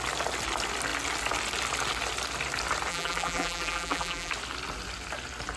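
Food frying, a steady sizzle full of small crackles and pops, slowly easing off.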